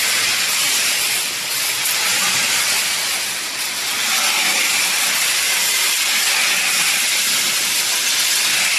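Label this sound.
factory machinery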